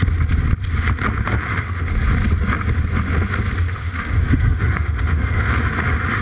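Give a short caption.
Snowboard base sliding and scraping over snow, heard from a camera mounted on the board itself: a continuous rough hiss over a low rumble, with snow spraying against the camera.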